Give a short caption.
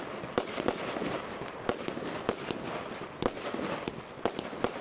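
Piromax PXC213 Graviton consumer firework battery (144 shots, 25 mm calibre) firing a rapid stream of shots.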